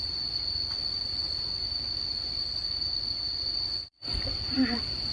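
Insects buzzing in one steady high tone over a low rumble. The sound cuts out for a moment about three and a half seconds in, then a couple of short pitched calls are heard near the end.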